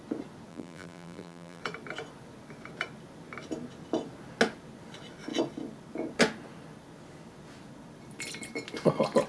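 Metal tin can tapping and clinking against a ceramic dish as it is handled. Near the end comes a quick run of sloshing and splattering as canned silkworm pupae and their liquid are tipped out into the dish.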